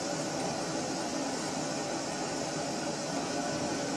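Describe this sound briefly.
Antique hot air (Stirling-type) engine fan, a small two-piston motor heated by a gas burner, running steadily with a constant hiss over its mechanical run.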